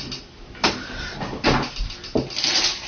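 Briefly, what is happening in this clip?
Paper bills and plastic binder envelopes being handled.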